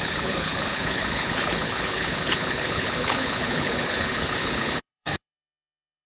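Steady rushing noise at a large building fire, mixed with idling vehicle engines, with a couple of faint clicks in the middle. The sound cuts out abruptly about five seconds in, a dropout in the recording.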